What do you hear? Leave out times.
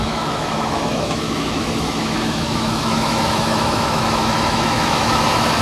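Variable frequency drive in a pump control panel running, its cooling fan giving a steady whir over a steady low hum.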